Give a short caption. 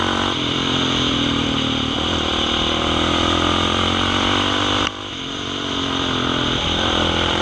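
Dirt bike engine running on the road, its revs repeatedly climbing and dropping back as the rider accelerates and shifts, over a steady hiss.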